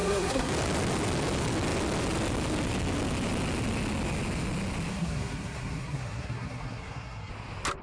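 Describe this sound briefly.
Onboard sound of a high-power rocket flight: the Cesaroni J335 Red Lightning motor's roar at liftoff gives way to loud rushing wind over the airframe as the rocket coasts upward, the hiss slowly thinning as it slows.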